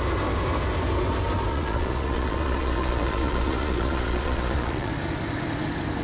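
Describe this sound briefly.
Diesel engine of NZR Di class locomotive 1102 running steadily during a slow test run, heard first inside the cab as a deep, steady drone.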